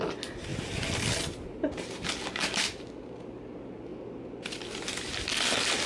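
Newspaper gift wrapping being torn and crinkled as a present is unwrapped by hand, in three bursts of rustling, the last and loudest in the second half.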